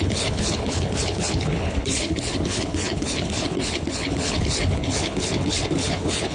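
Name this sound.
carpet brush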